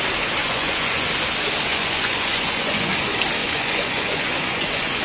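Steady rain falling on wet hard ground, an even hiss.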